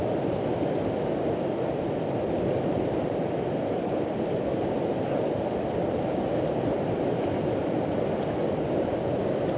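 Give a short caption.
Whitewater river rapids rushing steadily, a loud, even wash of moving water that does not change.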